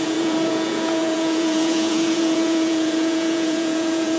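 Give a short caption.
The electric motor of an air machine running through a wide black flexible hose.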